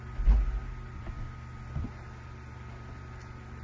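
A dull low thump about half a second in, then two fainter knocks, over a steady electrical hum.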